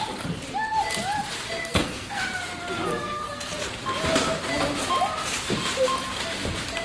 In einem Discounter Geschäft. Der Klang der elektronischen Kassen, die Einkaufswagen und Stimmen.
Inside a discounter store. The sound of the EDC tills and shopping carts with voices.
Projekt - Stadtklang//: Hörorte - topographic field recordings and social ambiences